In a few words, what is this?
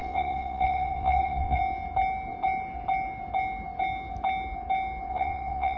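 level crossing alarm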